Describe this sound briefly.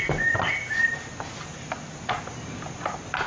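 Clicks and knocks from hands handling a plastic socket-set case and its ratchet.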